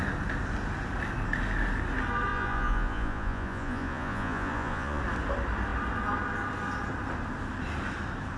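Steady, loud background rumble with faint voices coming through it at times.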